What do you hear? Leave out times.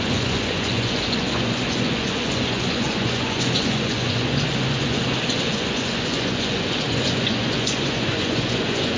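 Steady rain falling.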